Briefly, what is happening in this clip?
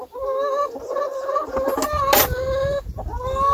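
Hungry brown laying hens calling and clucking at feeding time, several drawn-out, wavering calls overlapping.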